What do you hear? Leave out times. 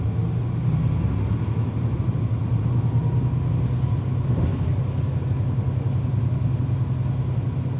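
Cummins ISL9 inline-six diesel engine of a 2012 NABI 40-foot transit bus, heard from inside the bus.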